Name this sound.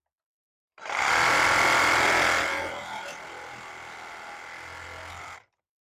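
power tool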